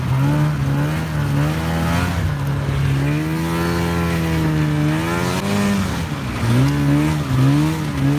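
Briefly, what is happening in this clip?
Bombardier snowmobile engine running under throttle, its pitch rising and falling again and again as the throttle is worked.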